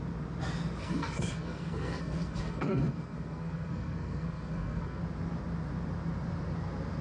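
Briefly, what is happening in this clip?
Steady low mechanical hum in a room.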